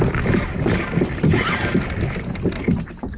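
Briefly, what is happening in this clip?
A hooked fish being fought from a plastic kayak: a spinning reel being wound against the pull, with water and handling knocks on the hull.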